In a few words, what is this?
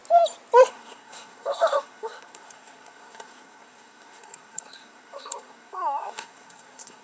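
dog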